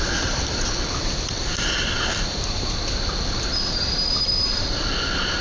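Insects trilling steadily in summer woodland, a thin high drone, with a short higher call sounding twice, about one and a half seconds in and near the end.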